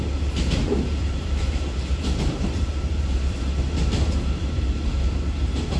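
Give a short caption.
KiHa 47 diesel railcar running, heard from just behind the driver's cab: a steady low diesel drone with short knocks and rattles now and then.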